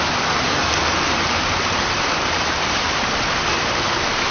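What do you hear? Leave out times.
Steady rush of water from a shallow city stream and its small fountain spouts, with a low hum of traffic underneath.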